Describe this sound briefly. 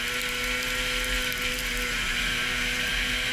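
440 super stock racing snowmobile's two-stroke engine running hard at high revs under heavy wind and track rush.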